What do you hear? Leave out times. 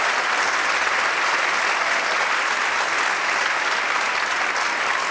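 Large concert-hall audience applauding.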